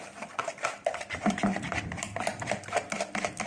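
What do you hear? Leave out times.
Plastic hand whisk beating egg yolks with vanilla sugar in a plastic bowl.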